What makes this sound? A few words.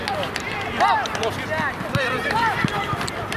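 voices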